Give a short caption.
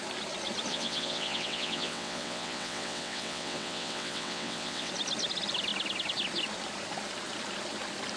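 Shallow rocky stream running steadily.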